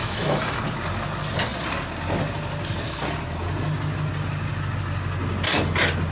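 A truck engine idling with a steady low hum, with two sharp knocks in quick succession near the end.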